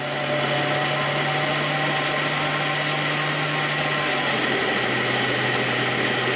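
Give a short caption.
Countertop jug blender motor running, blending cream with mango purée.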